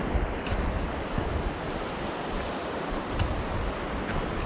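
Steady rushing of a fast-flowing mountain stream, with wind buffeting the microphone and a few faint clicks, likely footsteps on the rocky trail.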